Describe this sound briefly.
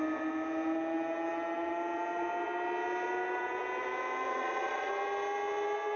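Outdoor PA speaker stacks playing a loud sustained tone with several overtones that glides slowly upward in pitch.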